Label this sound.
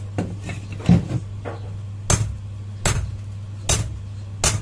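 blacksmith hammer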